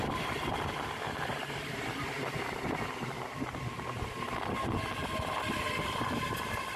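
ScotRail Class 385 electric multiple unit moving along the platform close by, a steady electric whine over a rumble of wheels with irregular knocks from the running gear. Wind buffets the microphone.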